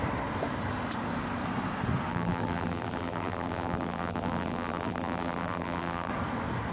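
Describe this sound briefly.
Steady road and wind noise heard from a moving bicycle in city traffic, with cars running in the lanes alongside.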